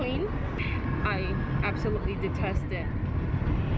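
Steady low road rumble inside a moving car's cabin, with a person talking over it.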